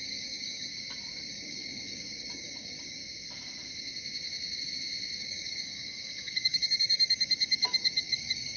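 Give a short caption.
Evening insect chorus: a steady high-pitched trilling throughout.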